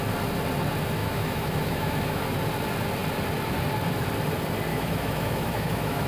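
Steady hiss and hum inside an Airbus A320 cockpit, with engine number 2 running after its start.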